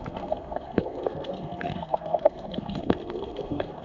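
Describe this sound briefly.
Muffled underwater sound recorded with the camera submerged: a steady low rumble of water with many scattered clicks and crackles.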